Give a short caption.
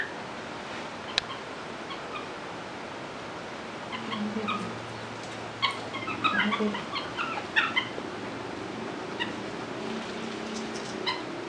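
Capuchin monkeys calling with short, high squeaky chirps.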